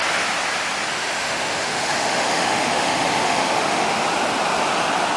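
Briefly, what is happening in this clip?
Ocean surf breaking and washing up on a sandy beach.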